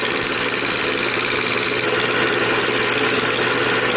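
Film projector running, a rapid, even mechanical clatter of film advancing through the gate.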